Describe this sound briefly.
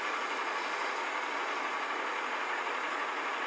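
Steady engine noise, an even wash with no clear beat, heard from inside a vehicle cabin.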